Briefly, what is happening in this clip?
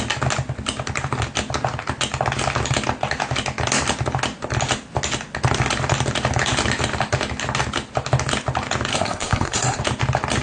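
Fast, continuous typing on an HHKB Pro 1 keyboard with stock Topre electrostatic capacitive switches: a dense, unbroken run of keystrokes.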